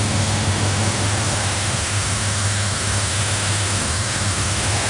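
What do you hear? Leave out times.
Doff superheated steam cleaner's lance jetting steam onto patio slabs: a loud, steady hiss, with a steady low hum underneath.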